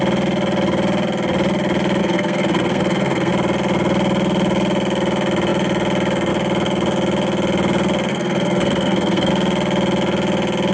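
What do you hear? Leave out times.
Milling machine running steadily, its 10 DP gear cutter cutting a tooth in a 13-tooth gear blank: an even machine hum with a strong low drone.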